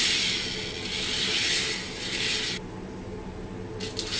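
Stock K'NEX coaster car with plastic wheels, weighted with batteries, rolling along K'NEX track: a steady rattling, hissy wheel noise. It stops for about a second and a half in the middle and starts again near the end.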